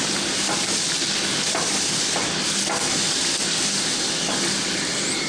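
A puri of whole-wheat dough deep-frying in hot oil: a steady sizzle with a few scattered pops and crackles.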